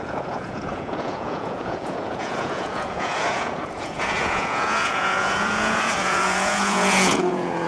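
Subaru Impreza rally car's turbocharged flat-four engine at full throttle, its pitch climbing as it approaches, passing close about three-quarters of the way through, then dropping in pitch as it goes away.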